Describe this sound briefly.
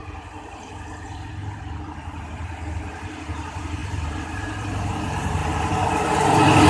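Two State Railway of Thailand diesel locomotives, GEA 4559 and the MTU-engined Alsthom 4106, running through.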